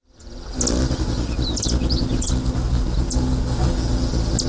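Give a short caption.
Hummingbirds chirping.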